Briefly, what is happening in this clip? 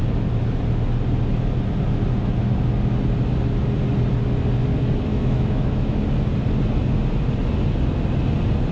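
Dodge Ram 1500's 5.7-litre Hemi V8 pulling under sustained acceleration at autobahn speed, heard from inside the cab over heavy road and wind noise.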